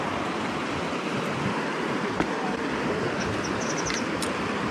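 River water rushing steadily over a rocky riffle. A single sharp click comes about halfway through, followed by a quick run of faint ticks.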